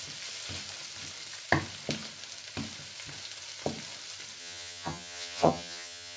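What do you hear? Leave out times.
Sliced onions, dried red chillies and curry leaves frying in oil in a non-stick wok.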